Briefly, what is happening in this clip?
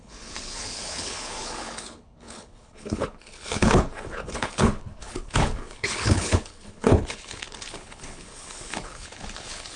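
Plastic-wrapped diaper packs and a cardboard box being handled: crinkling and rustling of the plastic.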